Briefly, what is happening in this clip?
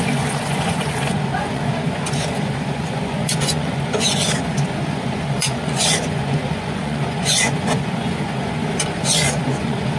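Egg curry simmering in a kadai: a steady low bubbling and hiss.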